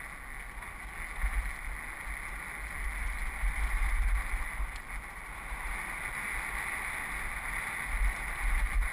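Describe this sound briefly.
Wind rush and tyre noise picked up by a helmet-mounted camera on a mountain bike rolling down a dirt forest trail, a steady rushing with irregular low rumbling jolts from the trail.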